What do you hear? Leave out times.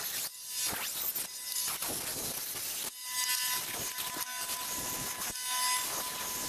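Bench bandsaw cutting a wooden handle blank: a dense hiss of the blade through the wood with a steady high tone.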